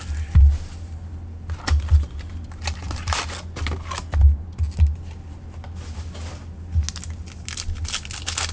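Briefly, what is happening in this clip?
A trading-card box and its packs being torn open, wrappers tearing and crinkling, with several low handling thumps.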